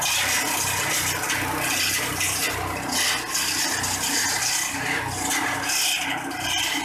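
Portable petrol-engine organic-waste chopper running under load while grass is fed in: a steady loud rushing, shredding noise over the small engine's low pulsing throb.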